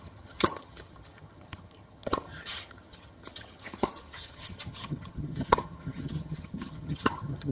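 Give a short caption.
Tennis rally on a hard court.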